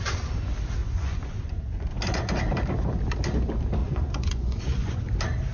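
Shopping cart being pushed: the wire basket rattles and clicks irregularly over a low rolling rumble, with the rattling starting about two seconds in.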